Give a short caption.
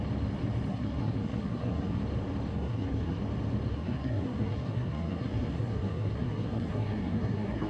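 Caterpillar C13 ACERT inline-six diesel of a 2009 NABI 40-SFW transit bus running steadily, heard from on board, its hum holding one pitch throughout.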